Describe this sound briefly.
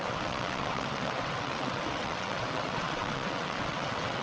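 River water rushing steadily over rocks, an even, continuous flow.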